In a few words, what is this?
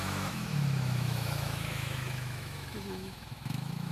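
vehicle engine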